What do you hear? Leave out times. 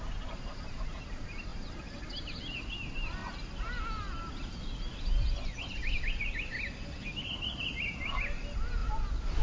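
Eurasian sparrowhawk calling in quick runs of short, sharp notes, repeated in bouts, over low rumbles.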